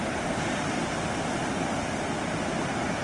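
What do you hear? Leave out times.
Ocean surf breaking on a beach, a steady rush of waves with wind on the microphone.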